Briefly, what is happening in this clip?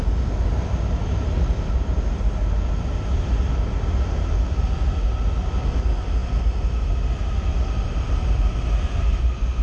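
Washington Metro 7000-series subway train pulling into the station alongside the platform: a loud, steady low rumble of the cars rolling past.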